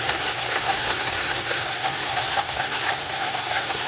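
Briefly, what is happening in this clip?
Air-conditioner condensing unit humming steadily under an even hiss while its condenser fan stands still. The compressor and condensing coil have become very hot.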